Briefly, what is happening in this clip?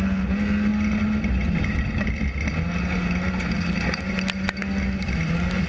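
Race car engine heard from inside the cabin, running hard at fairly steady revs. The engine note dips briefly several times as the throttle is lifted, and fainter rising engine notes come and go above it.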